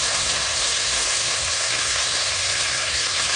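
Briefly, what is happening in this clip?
Chicken pieces frying in hot oil in a pot.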